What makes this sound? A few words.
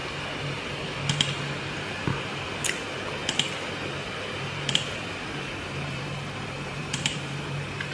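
computer mouse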